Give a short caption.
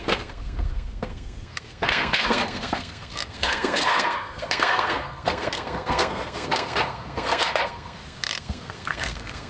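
A Picogrill folding fire pit being unpacked and set up: its thin stainless-steel firebowl sheet flexing and clattering, with repeated knocks and scrapes as it is handled and laid on the ground.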